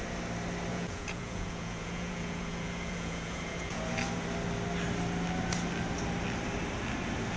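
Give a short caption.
Inside a moving electric commuter train (JR 205 series EMU): a steady hum and rumble of the running train.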